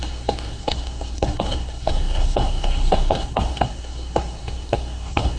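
Chalk tapping and scraping on a blackboard as writing goes on: an irregular run of sharp little clicks, about three a second.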